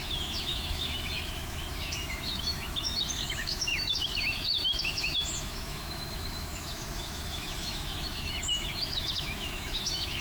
On the spot of former pond. bird chorus and wesps levitationg
10 May 2020, 07:13